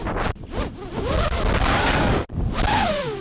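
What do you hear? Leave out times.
Brushless motors and 5-inch tri-blade props of an FPV racing quadcopter (Cobra 2204 2300kv motors on a Lumenier QAV210), heard from on board with wind rushing over the microphone. The whine swoops up and down in pitch as the throttle changes.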